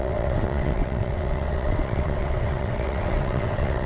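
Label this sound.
traffic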